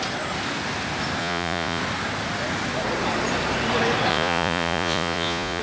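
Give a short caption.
Steady roadside traffic noise mixed with indistinct voices of a crowd.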